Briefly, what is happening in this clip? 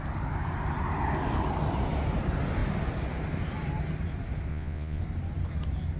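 Roadside traffic: a minibus passes.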